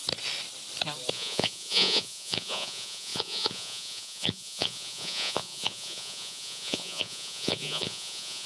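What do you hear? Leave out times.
Paranormal Systems MiniBox Plus ghost box sweeping the AM band: steady static hiss chopped by rapid, irregular clicks as it jumps between stations.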